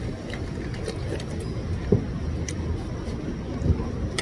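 Metal spoon clicking and scraping against a plate of fried rice during eating, scattered light clicks, with two dull knocks about two and four seconds in. A steady low hum runs underneath.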